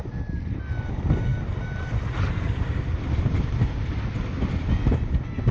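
Airflow buffeting the microphone of a paraglider pilot in flight, a steady low rumble. Faint short beeps, about two a second and falling slightly in pitch, stop about one and a half seconds in.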